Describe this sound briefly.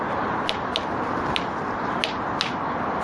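Great spotted woodpecker hammering its bill on a cobnut wedged in tree bark: about a dozen sharp, irregular taps.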